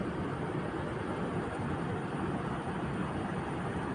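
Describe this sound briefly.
Steady rumble of vehicle traffic, trucks and buses running and moving.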